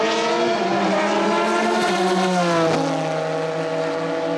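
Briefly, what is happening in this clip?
Loud GT race car engines at speed, among them the Aston Martin V12 Vantage GT3's open-exhaust V12. The engine note climbs through the revs, drops at each gear change and falls away on lifting, over several separate passes.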